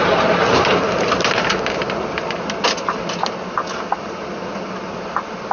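Steady road and cabin noise from the dashcam vehicle driving on a motorway, with scattered sharp clicks and ticks; the two loudest come about a half and one and a half seconds in.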